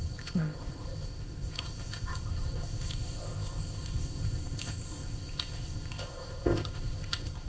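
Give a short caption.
Chewing a crisp deep-fried cicada: faint crunches and mouth sounds.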